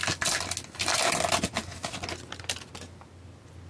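A hockey card pack wrapper being torn open and crinkled: a dense run of crackling rustles lasting about three seconds.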